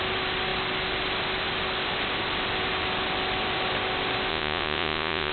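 Steady static hiss with a faint, unchanging hum tone underneath and no motor or other sound, typical of the empty audio channel of an analog FPV video link.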